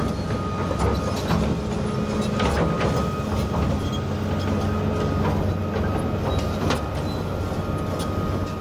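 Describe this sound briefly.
2002 Komatsu PC600LC-6 excavator's six-cylinder turbo diesel engine running steadily under hydraulic load while the boom, stick and bucket are worked, with a steady high whine. Scattered knocks and clanks come through.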